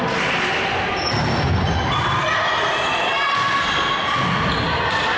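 Volleyball rally on a wooden gym court: several sharp hits and thuds of the ball, echoing in the hall, with short high squeaks and players' voices.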